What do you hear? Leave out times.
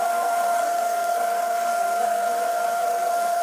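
A 1936 Atlas 12-inch metal lathe running with its spindle and chuck turning, giving a steady mechanical hum with a constant tone.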